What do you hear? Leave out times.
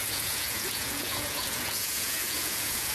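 Duck meat, onions and potatoes sizzling in hot oil in an iron karahi, a steady frying hiss as the meat starts to brown. A metal spatula stirs it, with a few short clicks against the pan.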